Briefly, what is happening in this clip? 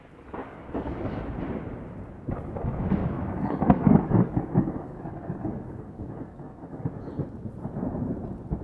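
A roll of thunder.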